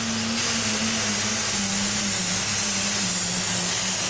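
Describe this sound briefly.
Ford pulling tractor's turbocharged diesel engine running flat out while dragging a weight sled.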